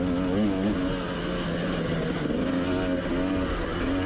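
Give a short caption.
Racing engine at full throttle, its pitch climbing and dropping several times as it runs up through the revs and eases off.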